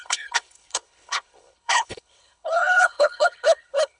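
A woman laughing hard in separate bursts, with one long high squeal about two and a half seconds in followed by a quick run of short laughs.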